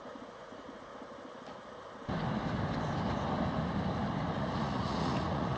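Inland motor cargo ship pushing through floating canal ice: a low engine drone under the rush of broken ice and water along the hull, with wind on the microphone. It is fainter and throbbing at first, then suddenly much louder a little over one and a half seconds in.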